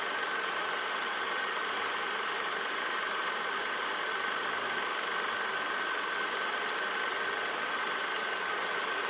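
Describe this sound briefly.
Steady mechanical running noise with a constant high whine: an 8mm film projector's mechanism running.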